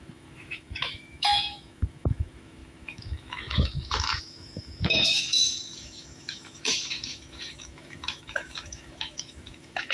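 Plastic spoon stirring a wet flour batter in a stainless steel bowl: irregular soft scrapes, taps and clinks against the bowl, loudest about five seconds in.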